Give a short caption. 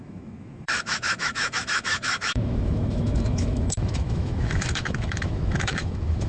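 Hand-tool work on a hardwood block in short bursts that cut in and out.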